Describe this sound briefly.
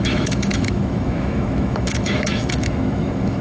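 Handling noise.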